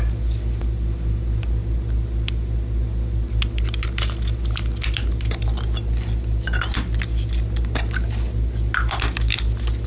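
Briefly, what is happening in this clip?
Light taps and clicks of clay pieces and plastic glitter tubes being handled and set down in a glass dish, over a steady low hum.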